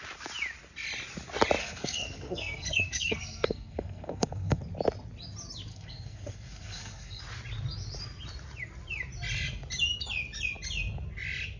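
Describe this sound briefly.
Small birds chirping: many quick, short, high calls scattered throughout, over a low steady rumble.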